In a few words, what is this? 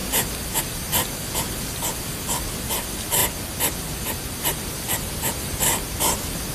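hedgehog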